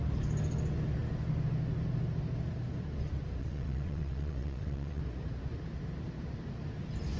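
Loud, steady low engine rumble with no change in pitch.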